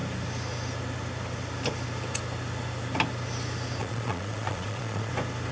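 A few light metallic clicks and taps as a video card is handled into the slot and bracket of a metal PC case, the loudest about two and a half seconds in, over a steady low hum.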